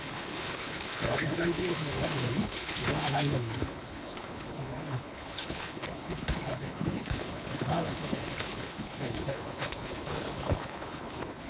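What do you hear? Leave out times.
Several people pushing through dense brush on a steep slope: crackling of branches and leaves and scattered footsteps, with low voices talking in two short stretches.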